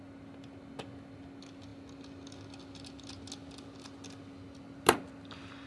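Small screwdriver ticking faintly as it drives a screw into a laptop fan's mounting, a run of light ticks, then one sharp click about four and a half seconds in.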